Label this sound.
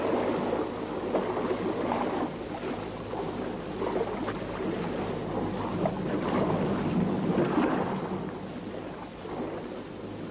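water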